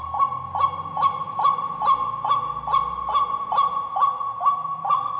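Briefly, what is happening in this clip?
Battery-powered bird-caller speaker playing a recorded bird call on a loop.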